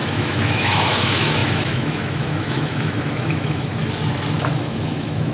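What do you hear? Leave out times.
Water poured from a steel tumbler into a kadhai of cooked masala gravy, a steady pouring and splashing.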